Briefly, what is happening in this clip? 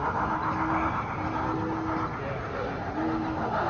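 A motorised LEGO train running: a whirring motor and gears with wheels clicking over plastic track and switches.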